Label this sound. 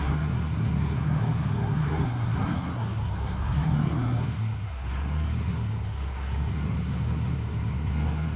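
diesel engine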